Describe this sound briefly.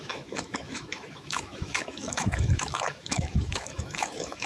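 Close-up eating sounds of a mukbang meal of fish curry and rice: wet chewing and lip-smacking, heard as a dense run of sharp, wet clicks with a few low thumps in between.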